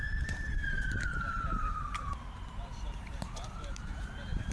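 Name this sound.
siren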